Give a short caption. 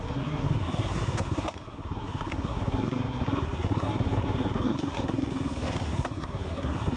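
Dirt bike engine running steadily at a low, even speed.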